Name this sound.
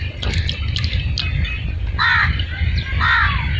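birds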